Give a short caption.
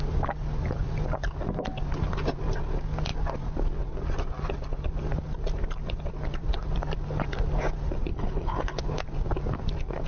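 Close-miked eating sounds: many sharp wet mouth clicks and smacks while a person eats a soft chocolate cream dessert by the spoonful.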